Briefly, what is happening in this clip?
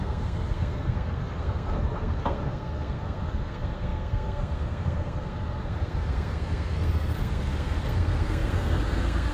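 Diesel engine of a tracked hydraulic excavator working at a building demolition.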